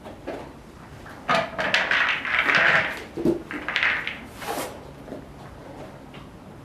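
Horse treat ball, a plastic ball with feed pellets inside, rattling and scraping as a horse pushes and rolls it across the floor mats with its nose; a clattering run for a few seconds in the middle, then a few light taps.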